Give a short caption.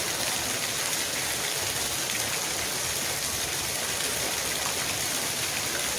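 Steady rain falling on puddles and wet gravel, with a small stream of runoff water splashing continuously into a puddle.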